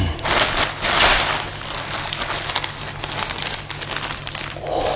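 Thin plastic parcel bag crinkling and rustling as it is handled and pulled open, with one sharp, louder crackle about a second in.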